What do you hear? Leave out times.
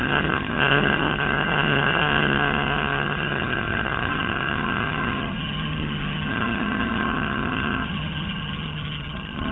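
2002 Yamaha YZ250F's four-stroke single-cylinder engine running under load on the trail, its pitch rising and falling repeatedly with the throttle.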